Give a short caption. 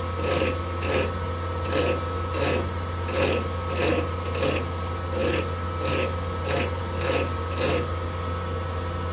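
Hand file stroked against a tungsten button spinning in a metal lathe.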